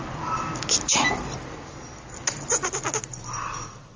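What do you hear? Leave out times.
Muffled background voices and room noise.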